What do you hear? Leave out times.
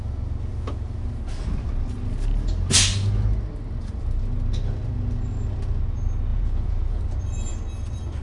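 Iveco Urbanway 12 natural-gas city bus heard from on board: a steady low engine and road rumble.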